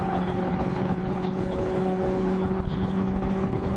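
Sport bike's engine holding a steady highway cruise, one even drone that keeps its pitch, over a haze of wind and road noise while passing alongside a semi-truck.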